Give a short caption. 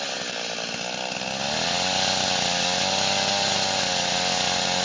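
Stihl MS 381 two-stroke chainsaw with a 36-inch bar running throughout.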